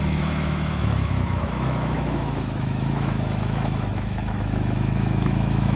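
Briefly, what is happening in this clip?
Quad bike engine running as the bike drives slowly closer.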